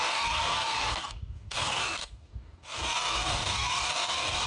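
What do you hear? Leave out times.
Cordless drill boring a hole through the wall of a galvanized steel pipe.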